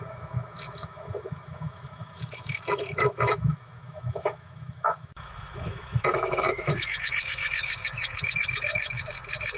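Great tit nestlings begging: rapid, high-pitched cheeping calls, a short burst about three seconds in and a longer run from just past six seconds to the end, as the parents feed them. Scrapes and knocks of the adults moving in the nest box, the loudest a knock with wing flutter about six seconds in.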